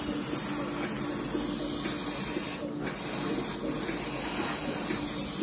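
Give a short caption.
Airbrush spraying paint.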